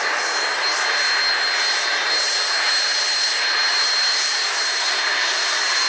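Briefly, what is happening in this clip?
Temco Super Pinto jet trainer's turbojet engine running at taxi power: a steady jet roar with a high whine on top.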